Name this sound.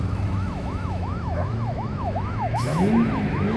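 siren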